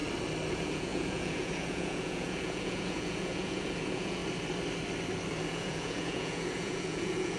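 Electric hand blender running on its chopper bowl attachment, mixing cake batter: a loud, steady motor noise that cuts off sharply near the end.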